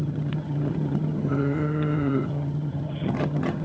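Yamaha MT-07 parallel-twin engine running steadily through an Akrapovic exhaust. A cow moos once, a single rising-then-falling call lasting about a second, starting about one and a half seconds in.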